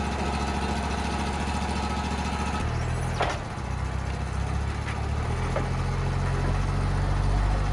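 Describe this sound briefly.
Wood-Mizer LT35 hydraulic sawmill's engine running steadily, with a sharp knock or two early on as a cant hook bites the log.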